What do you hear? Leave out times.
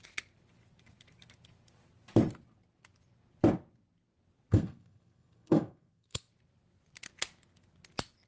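Brass padlock being handled and worked with lock picks.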